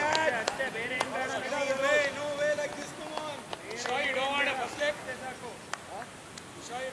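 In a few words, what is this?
voices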